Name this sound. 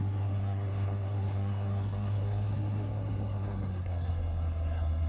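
diesel engine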